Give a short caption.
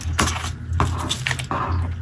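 Hands sliding and smoothing sheets of paper on a cutting mat: scattered rustles, scrapes and light taps.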